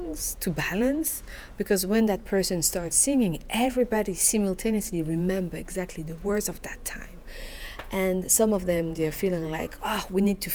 City Library, Hamm, Germany - The heritage of genocide…
… Carole continues telling us how artists, and especially women artists picked up the task of facing the heritage of genocide und of healing social trauma…
16 June 2014